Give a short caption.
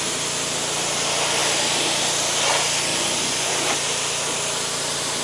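Pressure washer running steadily: a constant hiss of high-pressure spray blasting dirt off a bulldozer, over the steady hum of the washer's motor.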